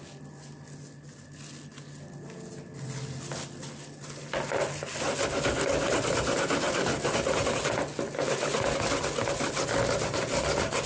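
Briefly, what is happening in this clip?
Raw cassava being grated by hand on a handheld grater into a plastic bowl.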